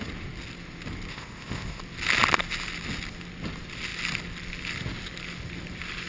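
Small boat under way, with a low steady motor hum beneath a rushing haze of wind and water noise that swells in gusts, the strongest about two seconds in.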